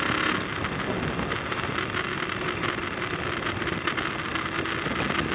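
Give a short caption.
Motorcycle engine running while riding, with wind and road noise over the microphone.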